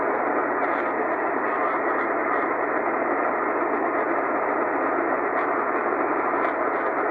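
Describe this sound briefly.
Tecsun PL-880 shortwave receiver's speaker playing steady static while tuned in lower sideband on the 80-metre band, the hiss cut off sharply above the voice range.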